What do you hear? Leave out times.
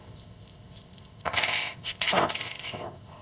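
Light metallic clinks and rattles as a small brass solenoid valve is taken apart by hand.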